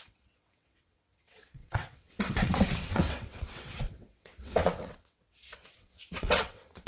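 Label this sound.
cat tearing cardboard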